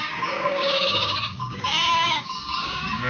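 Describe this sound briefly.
Sheep and lambs bleating, many calls overlapping, some deep and some high-pitched.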